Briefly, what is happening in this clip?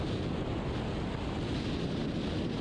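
Loud, steady wind noise buffeting a camera microphone, typical of skydiving freefall.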